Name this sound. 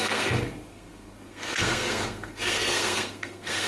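electric motor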